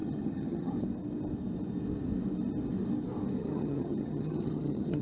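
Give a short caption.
Propane gas burner of a small homemade furnace firing steadily, a constant low rumble.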